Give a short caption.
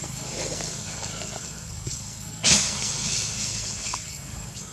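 A steady high-pitched whine over a low hum.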